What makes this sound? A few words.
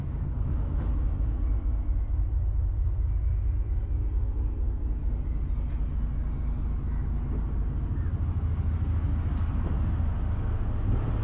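engine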